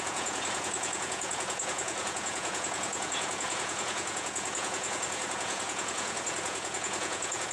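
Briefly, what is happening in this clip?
The concrete lift mixer's small engine running steadily with a fast, even clatter.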